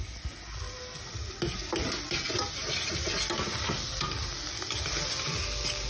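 Food sizzling as it fries, with a spoon scraping and clicking irregularly against the steel pot as the contents are stirred.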